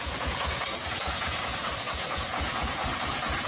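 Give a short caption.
Single-cylinder diesel engine of a three-wheeled công nông farm truck idling with a rapid, even chug.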